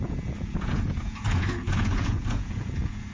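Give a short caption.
Dennis Elite 6 refuse truck with a Terberg TA-DE bin lift emptying two wheelie bins over a steady engine and hydraulic hum.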